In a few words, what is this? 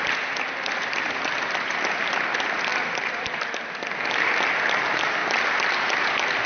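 applause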